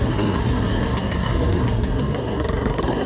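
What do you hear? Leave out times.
Off-road dirt bike engine running as it is ridden along a slow, twisty woodland trail, its note rising and falling repeatedly as the throttle is worked.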